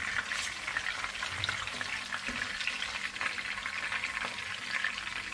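Boneless chicken thighs sizzling and crackling steadily in hot oil in a frying pan, browned and at the end of frying.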